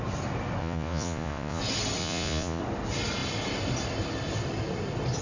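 LNER B12 4-6-0 steam locomotive on the move, heard from its footplate: a steady rumble of the engine and wheels on the rails, with a burst of hissing about two seconds in.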